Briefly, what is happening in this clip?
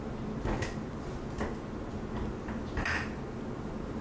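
Soft plastic squeeze bottle of acrylic pouring paint being squeezed as a thin line of paint is drizzled out: a handful of short, scattered squelches and clicks.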